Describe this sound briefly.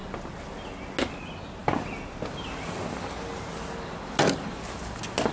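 A few sharp knocks and clicks.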